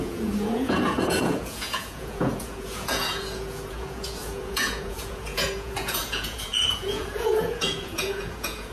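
Spoons and forks clinking against plates and bowls as people eat, in scattered short clicks, the loudest right at the start.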